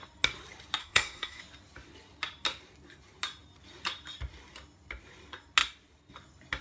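Rolling pin clicking and knocking as it is rolled back and forth over dough on a stone counter, in irregular sharp clacks about two a second.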